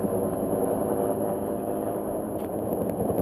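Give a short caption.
Helicopter hovering close overhead on a long line, its rotor and turbine running steadily.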